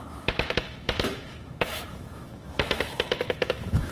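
Chalk knocking and scratching on a blackboard as lines are drawn: short groups of sharp taps, ending about three seconds in with a quick run of taps as a dashed line is dotted out.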